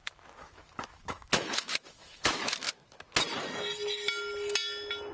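Three blasts from a GForce Arms 12-gauge pump shotgun about a second apart, with the clack of the pump action being worked between them. After the last shot a struck steel plate target rings for about two seconds.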